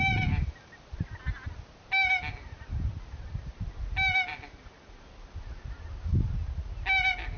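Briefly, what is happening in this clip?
Goose honking.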